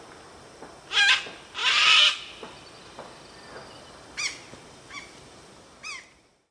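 Birds calling: two loud calls about a second and one and a half seconds in, then three shorter calls about a second apart, over a faint steady background hiss. The sound cuts off near the end.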